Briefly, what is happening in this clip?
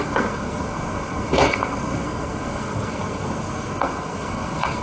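Plastic toy food pieces clicking and knocking as hands handle toy hamburgers and set them down on the table and a plastic plate: irregular, sharp light taps with quiet gaps between them.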